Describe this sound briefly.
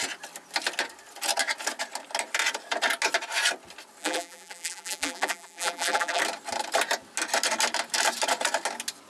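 A power window regulator's metal frame and cable clattering and knocking against a Mk1 Mazda MX-5's steel inner door as it is worked into place.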